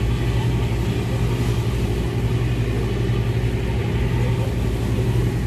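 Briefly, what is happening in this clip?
A boat's engine droning steadily, with the rush of its churning wake.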